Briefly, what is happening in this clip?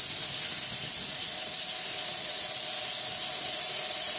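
Homemade bottle-fed sandblast gun blasting abrasive onto masked glass to frost an ornamental pattern: a loud, steady hiss of air and grit with a steady tone underneath.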